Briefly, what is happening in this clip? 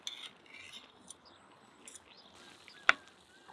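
Metal spoon and fork clinking and tapping against a ceramic platter as stuffed cabbage rolls are set onto it.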